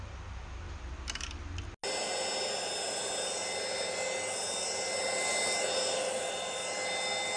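Airbot Supersonics Aura cordless stick vacuum cleaner running while vacuuming carpet: a loud, steady rush of air with several high, steady whining tones. It starts suddenly about two seconds in, after a low rumble with a few faint clicks.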